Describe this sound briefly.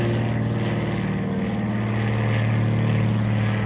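Twin-engine propeller airplane droning as it passes overhead.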